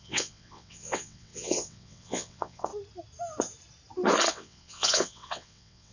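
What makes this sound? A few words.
monkey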